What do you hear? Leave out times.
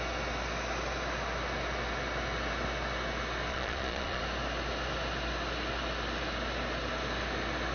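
Wagner heat gun running on its high setting, its fan blowing a steady, even hiss with a low hum underneath, while it heats the oxidized surface of a plastic ATV fender.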